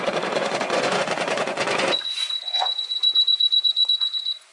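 Brother XR3340 computerized sewing machine running with a fast mechanical clatter for about two seconds, then stopping abruptly. A high, rapid beeping alarm follows for about two and a half seconds. The beeping is the machine's E6 error, meaning the motor is jammed, here by a seized bushing on the bobbin driveshaft.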